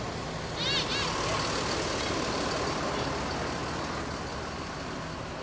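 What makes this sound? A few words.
bus engine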